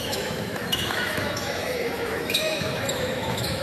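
A basketball being dribbled on a hardwood gym floor, heard among the general din of a large gymnasium with faint background voices.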